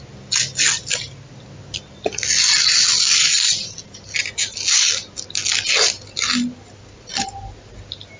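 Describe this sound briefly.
Crunching bites and chewing of a chocolate-coated ice cream cone, mixed with the crinkling and tearing of the cone's paper sleeve as it is peeled away.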